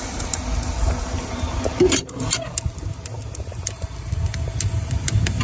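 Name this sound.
firebox door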